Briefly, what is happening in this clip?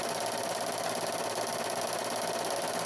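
Film projector running steadily: a continuous mechanical whir with a low hum under it that does not change.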